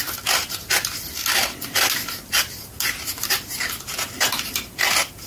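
Utility knife blade shaving the cut edge of a round plasterboard plug, a series of short faint scrapes about two a second, as the edge is bevelled to remove the burr.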